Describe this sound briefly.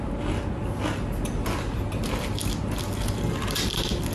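A person chewing crunchy food close to the microphone, with irregular crisp crunches.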